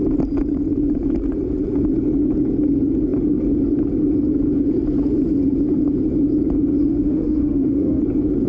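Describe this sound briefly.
Steady, loud rumble of wind and road vibration picked up by a camera riding on a moving bicycle, with small rattles and clicks from the bike over the pavement.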